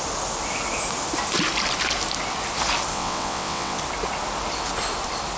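A carp rod being cast out: one short swish about one and a half seconds in, followed by a few faint ticks. Otherwise very quiet.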